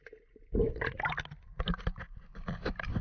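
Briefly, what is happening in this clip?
River water heard underwater: a steady muffled drone with many small scattered clicks and knocks.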